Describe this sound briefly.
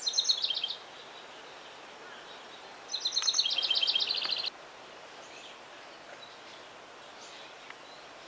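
House wren singing: five short songs with long gaps between them, each a rapid run of high notes falling in pitch.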